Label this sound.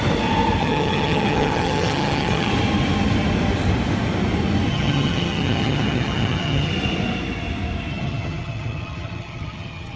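electric train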